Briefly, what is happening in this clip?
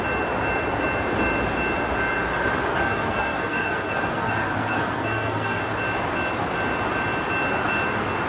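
Nathan K5HL five-chime air horn on a CN GE ES44AC locomotive sounding two long blasts for a grade crossing.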